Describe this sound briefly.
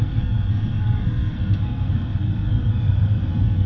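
Steady low rumble inside the cabin of an Airbus A350 climbing out after takeoff: its Rolls-Royce Trent XWB turbofan at climb power and the air rushing past the fuselage.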